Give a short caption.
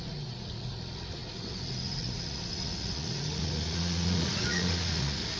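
Traffic heard from inside a car in the rain.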